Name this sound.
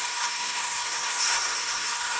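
table saw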